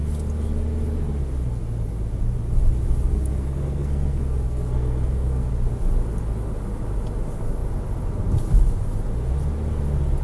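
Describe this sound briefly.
Toyota Corolla Hatchback's four-cylinder engine and road rumble heard from inside the cabin as the car pulls away and drives.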